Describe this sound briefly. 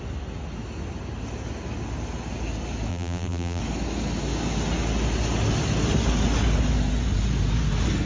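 Steady rush of the flooded Indus River churning past the Sukkur Barrage.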